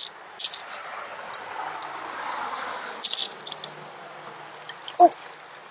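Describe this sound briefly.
Glass gemstones clicking against one another, one sharp click at a time at uneven intervals, as they are added to a pile of gems in a floating paper boat. Behind it, a steady high chirring of crickets.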